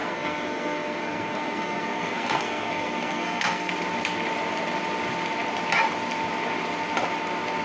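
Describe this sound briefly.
Sliced onions sizzling in ghee in a frying pan as they are browned for fried rice, nearly browned by now. A spatula knocks against the pan now and then, over a steady hum.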